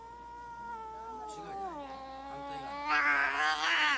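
Ragamuffin cat yowling in protest while held down on its back: one long, low, drawn-out call that drops in pitch about halfway, then swells much louder and harsher in the last second.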